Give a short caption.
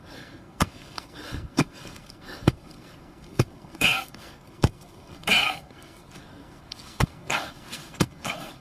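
A hand digging tool scraping and knocking against soil as ground is cleared.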